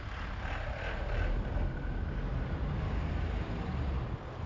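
Motor traffic passing on the road alongside, swelling about half a second in, over a steady low rumble.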